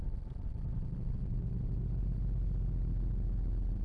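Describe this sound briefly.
Loud, steady rumble of a moving car: road and engine noise, heavy in the low end, with the engine note shifting slightly a couple of times as it descends a mountain road.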